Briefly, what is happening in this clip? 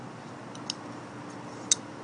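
A few small clicks from a Todd Begg Bodega titanium flipper knife being handled as its blade is unlocked and folded shut.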